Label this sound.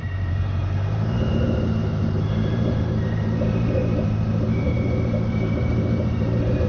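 air compressor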